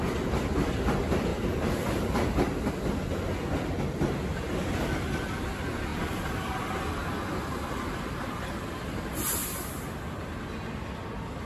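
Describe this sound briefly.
R62A subway cars of a (1) train running on the elevated track at 125 St, the wheels clacking over the rail joints under a heavy rumble.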